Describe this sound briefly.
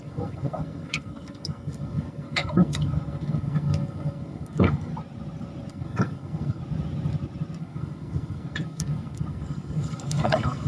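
Water sloshing and lapping, with scattered light clicks and knocks.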